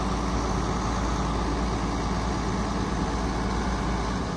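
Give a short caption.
Heavy earthmoving machinery's diesel engine running steadily.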